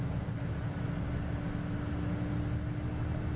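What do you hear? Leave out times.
Cabin sound of a LiAZ 5292.22 city bus pulling away from a stop.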